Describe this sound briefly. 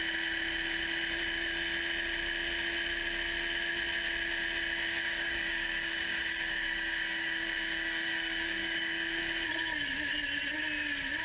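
Radical race car engine heard from the cockpit, accelerating hard through the gears.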